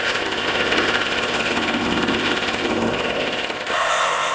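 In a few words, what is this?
welder and milling machine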